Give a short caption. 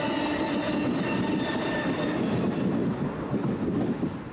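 Amtrak Coast Starlight approaching behind GE P42 diesel locomotives.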